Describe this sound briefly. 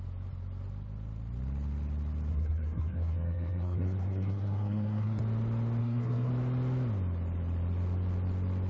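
1965 Chevrolet Corvair's air-cooled flat-six pulling away.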